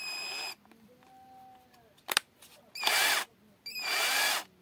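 Cordless drill run unloaded in three short trigger bursts, each a whir of the motor and gearbox, the second and third about half a second long and close together. There is a single sharp click between the first and second bursts.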